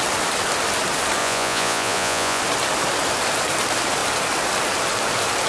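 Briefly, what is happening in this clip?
Steady rain falling: an even hiss with scattered small drop ticks.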